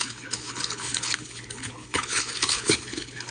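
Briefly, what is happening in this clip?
Foil-wrapped trading card packs being pulled from a cardboard box and handled.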